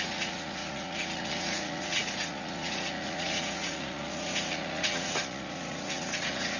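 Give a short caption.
Backpack brush cutter engine running steadily at high speed while the cutting head slashes through grass and weeds, with many sharp ticks and crackles as it strikes stems.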